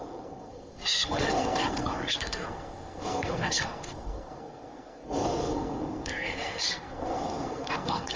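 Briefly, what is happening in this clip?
Whispered speech: a voice whispering several short phrases with brief pauses between them.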